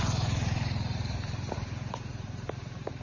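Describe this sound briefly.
Two motor vehicles passing by one after the other, each engine rising and fading.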